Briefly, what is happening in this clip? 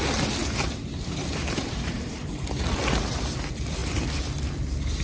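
Used woven polypropylene sacks rustling and crinkling as they are handled and flipped over, in several louder swishes.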